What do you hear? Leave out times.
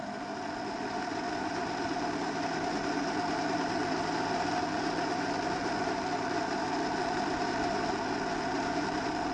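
Miniature garden-railway train running on its raised steel track, heard from aboard the train: a steady running hum with several fixed ringing tones.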